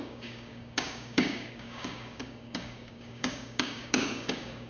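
Soft gluten-free dough being patted and slapped between the hands into a ball: a string of sharp slaps at an uneven pace, about two a second.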